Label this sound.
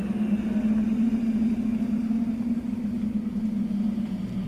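car engine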